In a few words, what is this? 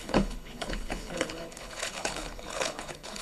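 shrink-wrap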